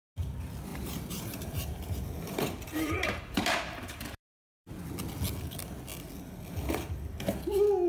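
A tiny homemade mini cruiser skateboard with soft urethane wheels rolling on rough concrete, a low rumble, with several wooden clacks of the board and feet. The loudest clack comes a little before the middle. The sound drops out twice where the footage is cut, and a short voice is heard near the end.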